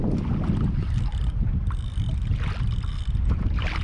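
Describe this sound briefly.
Wind buffeting the microphone at sea, a steady low rumble, with water moving against a kayak's hull. A few faint short sounds come through above it.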